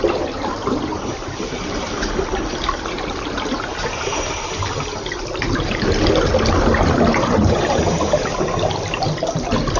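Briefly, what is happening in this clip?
Water trickling and bubbling in a saltwater reef aquarium as a steady wash.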